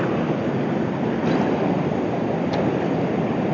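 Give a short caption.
Steady rush of a jungle river flowing over rocks.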